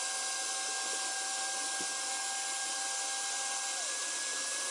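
A shop vac and a DeWalt random orbital sander running together off a power inverter, a loud steady motor noise with a high whine, drawing about 17 amps and just over 1,000 watts. About four seconds in, one motor's pitch drops, and both wind down at the very end.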